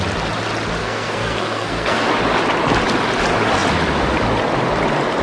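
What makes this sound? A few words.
stream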